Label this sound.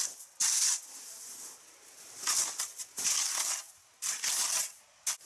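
snow shovel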